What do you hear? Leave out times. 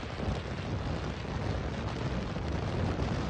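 Heavy wind noise on the microphone of a camera held out of a moving car, mixed with road noise from tyres running on the bridge's open steel grate deck.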